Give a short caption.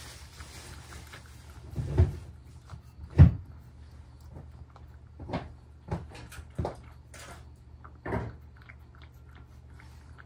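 A cat eating from a ceramic bowl on a tray: irregular small knocks and clicks as it eats.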